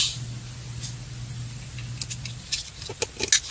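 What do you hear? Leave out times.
Hard plastic RC buggy parts clicking and tapping as they are handled and fitted together.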